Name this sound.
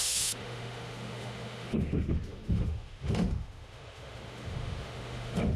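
air blowing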